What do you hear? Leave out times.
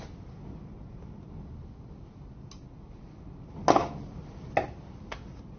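Scattered small metal clicks and clinks of pliers and a screwdriver working at a cordless angle grinder's carbon-brush housing, prying at a brush fused stuck inside. About seven separate taps.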